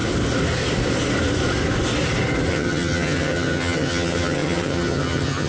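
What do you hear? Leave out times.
Dyson Airblade dB hand dryer blowing at full power, a loud steady rush of air with a high whine, a hand held in the air blades.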